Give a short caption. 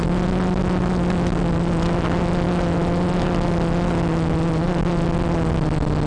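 Multirotor drone's electric motors and propellers humming steadily in flight.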